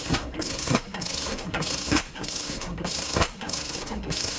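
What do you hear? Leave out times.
Circa 1926 Joseph Reid Type A two-stroke engine running slowly on hot-tube ignition.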